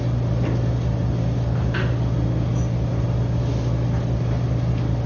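Steady low electrical hum of classroom equipment, with a few faint short scratches of a pen writing on paper.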